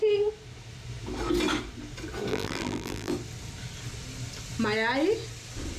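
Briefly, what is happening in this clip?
Potato chips frying in hot oil in a pan: a steady sizzle.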